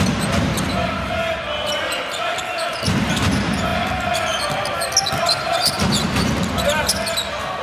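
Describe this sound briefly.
Basketball game in a large hall: a ball bouncing on the hardwood court and short sneaker squeaks. Under them are crowd voices.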